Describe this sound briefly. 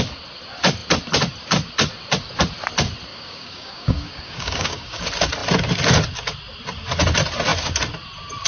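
Machete blade striking split bamboo strips and stakes.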